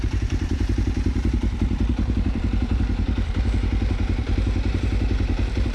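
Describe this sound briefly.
Kawasaki KLE's parallel-twin engine idling steadily, with an even, unchanging exhaust pulse.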